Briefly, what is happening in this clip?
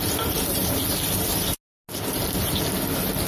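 Flour-battered eggplant sticks deep-frying in hot oil in a wok: a steady sizzle.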